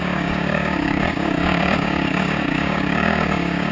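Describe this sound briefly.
Dirt bike engine running hard on a trail ride, its pitch rising and falling over and over as the rider works the throttle.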